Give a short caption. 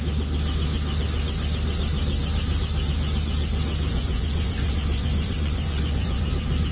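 Robinson piston-engine helicopter's engine and rotor running steadily.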